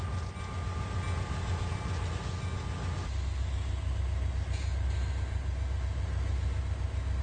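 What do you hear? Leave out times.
Diesel-electric locomotives, a Norfolk Southern GE wide-cab and a Conrail-painted EMD SD60I, working at full throttle while moving slowly with a heavy coal train on a grade: a loud, steady, deep engine rumble.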